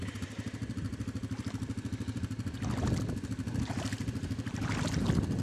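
Yamaha Grizzly 700 ATV's single-cylinder four-stroke engine running at low speed while driven through deep water, a steady rapid throb. A couple of brief splashing noises come a little past halfway and again near the end.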